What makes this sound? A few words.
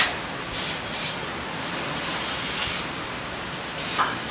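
spray can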